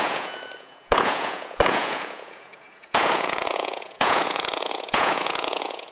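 Seven shots from a semi-automatic handgun, fired at uneven intervals of roughly a second. Each shot is followed by a long echo that dies away.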